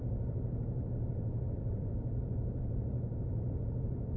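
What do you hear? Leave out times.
Vehicle engine and tyre road noise at steady freeway speed: a constant low drone that holds unchanged throughout.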